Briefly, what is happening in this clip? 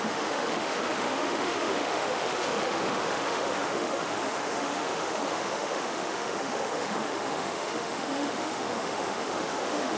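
Rushing, churning water of shallow river rapids, heard from a boat running through them: a steady, loud rush of water.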